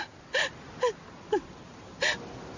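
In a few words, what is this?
woman crying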